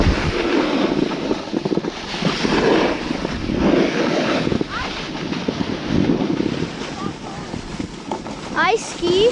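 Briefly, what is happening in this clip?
Snowboard sliding and scraping over packed snow, with wind on the microphone; the noise rises and falls in level through the run.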